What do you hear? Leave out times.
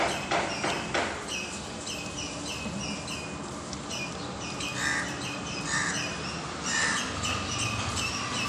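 Birds calling.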